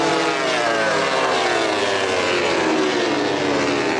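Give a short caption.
Several MotoGP racing motorcycles with 1000 cc four-cylinder four-stroke prototype engines passing together through a turn.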